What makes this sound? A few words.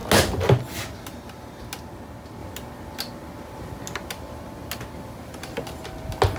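door latch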